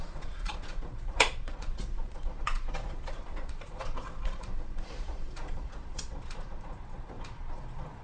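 Scattered sharp clicks and taps of handling, the loudest about one and a half seconds in, among them a cigarette lighter struck about six seconds in.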